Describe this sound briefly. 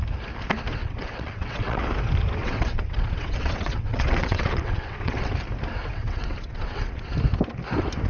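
Wind buffeting the microphone of a camera on an e-bike descending fast, a heavy low noise throughout, with frequent short clicks and knocks from the bike rattling over rough trail.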